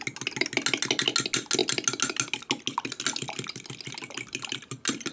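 A fork beating two eggs in a glass measuring cup: a fast, steady run of clicks as the tines strike the glass.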